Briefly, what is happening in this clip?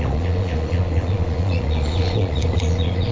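Pet budgerigars chirping: short, quick downward chirps, scattered and in little runs, over a steady low hum.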